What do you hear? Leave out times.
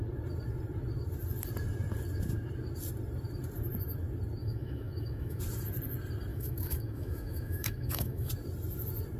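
Steady low outdoor rumble with faint, repeated high chirps and a few sharp clicks.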